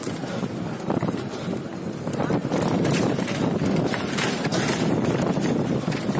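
People talking, with wind noise on the microphone.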